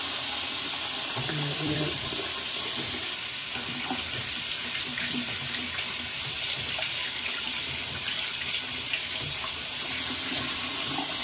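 Bathroom sink tap running steadily, the water splashing as a facial roller is rinsed under it.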